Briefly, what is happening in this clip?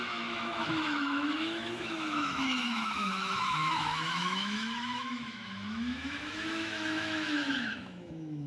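Two drift cars, a Toyota Soarer and a Mazda Miata, sliding in tandem.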